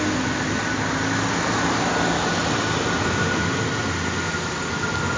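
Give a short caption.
Jet engines of a British Airways Boeing 777-200, a twin-engine airliner, climbing out overhead: a steady roar that grows slightly louder.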